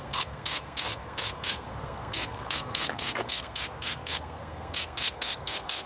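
Quick back-and-forth rubbing strokes on the surface of a new tractor water pump, about three strokes a second with a couple of brief pauses, working at the waxy shipping grease coated on it.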